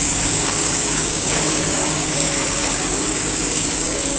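Pooris deep-frying in hot oil, the oil sizzling steadily as a steel ladle spoons it over them.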